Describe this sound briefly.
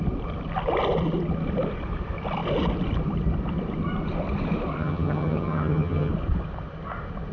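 Shallow sea water sloshing and splashing around a camera held at the surface, in irregular bursts over a steady low rumble of wind on the microphone.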